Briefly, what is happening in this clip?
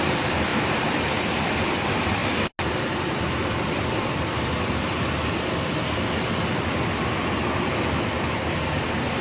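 Steady rushing noise of the running machinery of a French-fries production line.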